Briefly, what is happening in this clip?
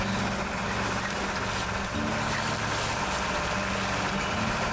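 Sailboat's engine running steadily while under way, a continuous hum that wavers slightly in pitch.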